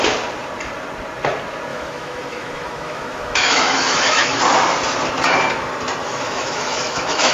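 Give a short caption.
Metal handling sounds at a bakery deck oven. A few light knocks come as rolls slide off a wire tray into a plastic basket.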